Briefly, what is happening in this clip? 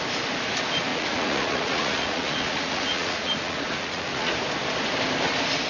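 Steady rushing noise of wind and sea around a sailing catamaran moving fast under sail.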